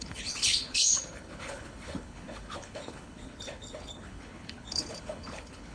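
Xoloitzcuintle puppies play-wrestling: two short, high-pitched yelps about half a second in, amid faint scuffling and small clicks of paws on a blanket.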